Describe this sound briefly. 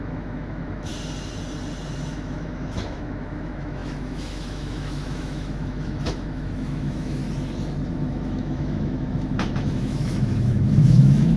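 ABB UBp electric train with thyristor power control pulling away and gaining speed.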